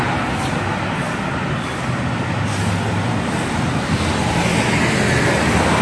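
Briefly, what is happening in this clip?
Street traffic noise with vehicles passing.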